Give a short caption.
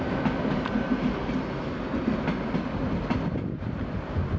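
ČD class 471 CityElefant double-deck electric unit arriving and running past, its wheels clacking over rail joints and points.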